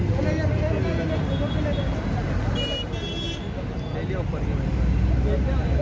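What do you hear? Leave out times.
Street traffic running with voices talking in the background.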